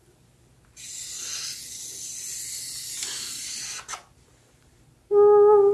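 Felt-tip marker drawing a long stroke across flip-chart paper, a steady scratchy hiss for about three seconds. Near the end, a woman hums a short steady 'mm', the loudest sound.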